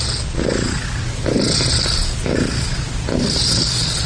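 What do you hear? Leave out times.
Persian cat purring faintly.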